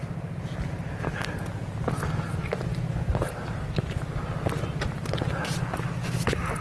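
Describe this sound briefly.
Pickup truck's engine running at a low, steady crawl in four-wheel-drive low as it creeps over granite slab, with scattered sharp clicks and knocks.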